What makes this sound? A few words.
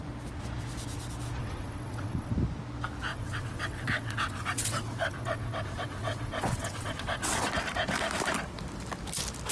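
dog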